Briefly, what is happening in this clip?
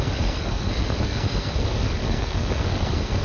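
Multirotor camera drone hovering: its propellers give a steady high whine over a heavy rumble of wind on the microphone.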